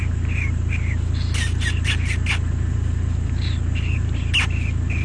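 Vehicle engine idling with a steady low rumble. Over it, a run of short high chirps repeats every half second or so, with a quick cluster of squeaky, falling calls about one and a half seconds in and one sharper call near the end.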